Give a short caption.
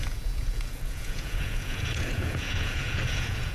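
Wind rushing over the microphone of a paraglider pilot's camera during launch and flight: a heavy low rumble throughout.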